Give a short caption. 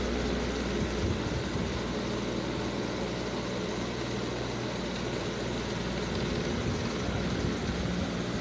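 Steady low mechanical hum.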